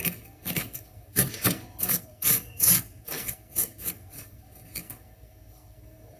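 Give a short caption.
Metal fork scraping thick freezer frost, in bunches of short scratching strokes with pauses between.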